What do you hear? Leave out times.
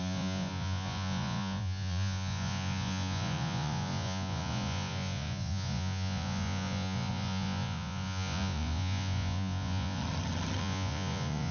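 Several demolition derby pickup trucks' engines running loud and revving, their pitch rising and falling again and again as they accelerate and back off.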